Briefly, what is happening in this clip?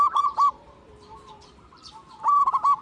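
Zebra dove (local perkutut) cooing.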